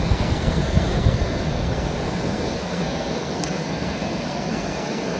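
Steady rush of river water pouring over a small weir at an inflow, with an uneven low rumble in the first couple of seconds that then eases.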